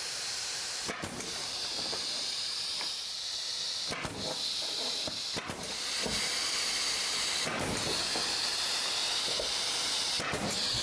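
Pneumatic brad nailer firing brads into wood, about five sharp shots a couple of seconds apart, over a steady high hiss.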